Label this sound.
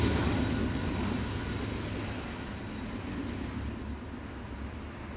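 traffic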